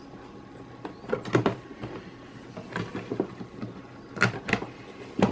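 Irregular light knocks and clicks of a laser-cut mimic panel fascia being handled and pressed into place on its box.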